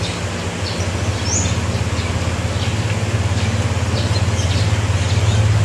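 A steady low background hum that grows slightly louder, with a few faint bird chirps.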